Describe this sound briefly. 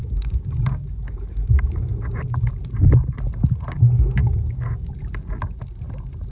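Muffled underwater water noise heard through a submerged camera: a low rumble of moving water that swells irregularly, with scattered faint clicks and crackles.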